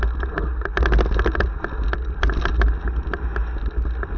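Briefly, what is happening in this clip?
Mountain bike ridden fast over a rough dirt trail, picked up by a handlebar-mounted action camera: a heavy, steady rumble of wind and vibration on the microphone, with many sharp rattles and knocks from the bike over the bumps.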